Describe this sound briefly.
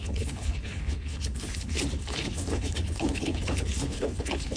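Screwdriver turning a doorknob's long mounting bolt into the other half of the knob: irregular small clicks and scrapes of metal and handling, over a steady low hum.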